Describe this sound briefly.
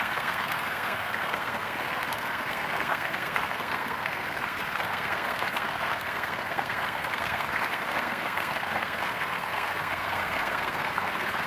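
Hundreds of catfish thrashing and splashing in shallow water as they crowd onto a heap of feed: a feeding frenzy. The splashing is a steady, even churning with no pauses.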